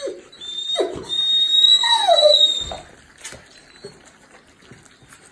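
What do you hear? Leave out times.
Old English Mastiff puppies whimpering and squeaking while eating from a shared pan.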